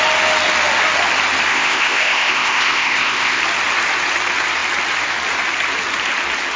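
A large congregation applauding, a steady dense clapping that eases off slightly toward the end.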